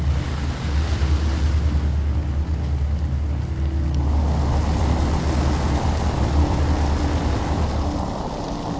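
A low, steady rumbling drone with a faint held tone above it, joined about halfway through by a rising hiss-like wash. The deep rumble drops away near the end.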